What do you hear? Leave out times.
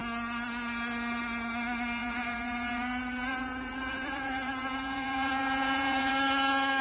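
Small gasoline engine of an RC sport hydroplane revving in several quick blips as the boat is launched.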